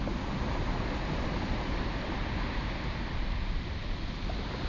Sound of the waves, traffic sound, Close to the wave
Binaural recordings, Sony PCM D100+ Soundman OKM II